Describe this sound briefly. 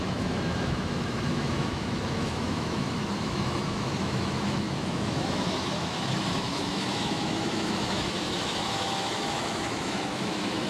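Passing road traffic: a car goes by.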